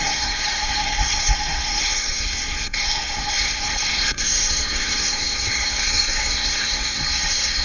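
Rikon 10-inch benchtop bandsaw running and cutting through a honey locust log. It is a steady whine with a hiss of the blade in the wood.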